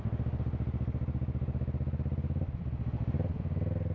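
Motorcycle engine running steadily under way, with an even pulsing note. About two-thirds of the way through the note dips and changes, then steadies again.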